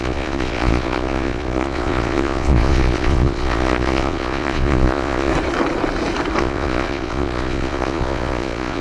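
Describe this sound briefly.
Bicycle tyres rolling over a gravel road, with wind rushing over the microphone as it rides. A steady rumble with scattered low thumps.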